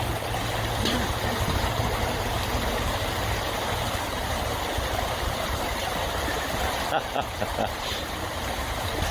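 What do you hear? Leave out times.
Steady rush of moving river water at the bank.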